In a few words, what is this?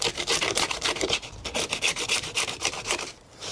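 sanding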